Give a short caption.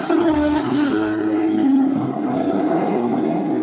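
Modified race car's V8 engine lapping a short oval: the engine note climbs on the straights and drops off into the turns, over and over.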